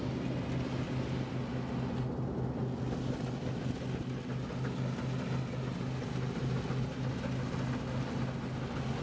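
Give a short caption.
New Holland TX65 combine harvester running steadily under load as it harvests wheat: a diesel engine hum over the rush of the cutting and threshing machinery.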